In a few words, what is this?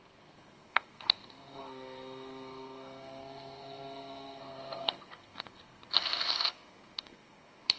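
mechanism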